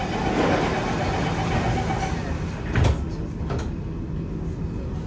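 Metro train running, a steady rumble with a faint whine that fades out about two seconds in. A sharp knock comes about three seconds in, followed by a weaker one.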